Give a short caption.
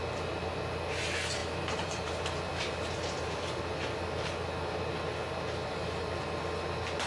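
Steady low background hum with scattered light clicks and rustles as snacks are dropped into plastic cups and a plastic snack container is handled.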